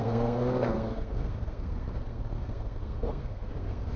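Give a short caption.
Yamaha Tracer 900 GT's 847 cc inline-three engine under repeated acceleration, its note rising with each pull and dropping back at each gear change or roll-off.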